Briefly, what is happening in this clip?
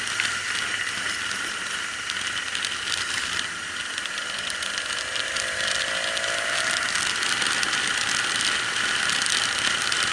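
Motorcycle engine running under the rider, heard from a bike-mounted camera with wind noise on the microphone.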